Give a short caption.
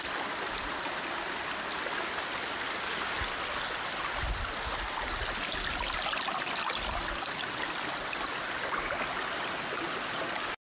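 Steady rushing noise of flowing water, like a stream.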